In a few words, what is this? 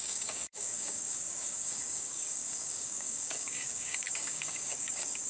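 insects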